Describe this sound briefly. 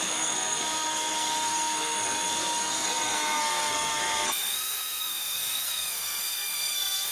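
DeWalt oscillating multi-tool cutting through pallet-block wood: a steady high-pitched buzz with whining overtones.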